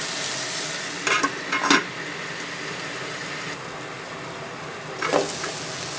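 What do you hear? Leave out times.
Wooden spoon knocking and scraping around a rice cooker's metal inner pot as sliced onion, green pepper and garlic are stirred in hot oil.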